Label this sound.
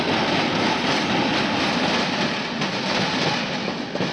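train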